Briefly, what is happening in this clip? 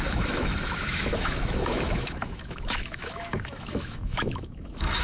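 Fishing reel drag buzzing as a hooked fish pulls line off, over wind on the microphone and water splashing against a kayak hull. The sound changes abruptly several times.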